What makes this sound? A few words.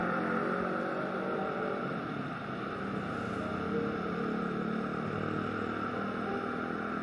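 motorcycle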